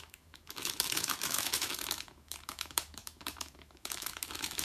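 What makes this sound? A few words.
plastic bag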